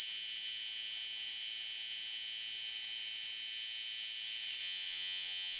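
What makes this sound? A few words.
spray gun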